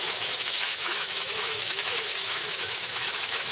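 Jet of water from a hose spraying and splattering onto an Asian elephant's hide: a steady, loud hiss.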